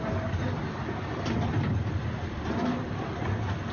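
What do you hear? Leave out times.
Miniature park train running along its track, heard from an open passenger car: a steady rumble with occasional sharp clacks from the wheels and couplings.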